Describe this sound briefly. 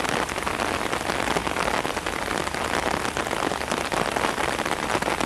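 Rain falling steadily: a loud, even hiss of drops with no break.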